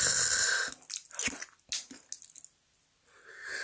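A person eating cooked crab: crunching and chewing, with a few sharp cracks of shell about a second in and another spell of crunching near the end.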